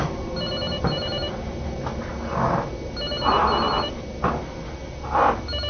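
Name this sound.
telephone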